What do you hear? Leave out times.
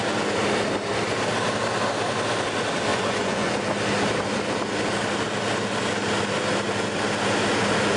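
Light aircraft's piston engine and propeller droning steadily in cruise, heard from inside the cabin.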